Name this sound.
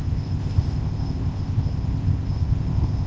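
cricket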